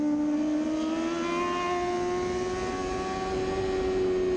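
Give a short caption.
Kawasaki ZX-6R 636 inline-four engine running hard at high revs, heard from on the bike. Its note holds steady.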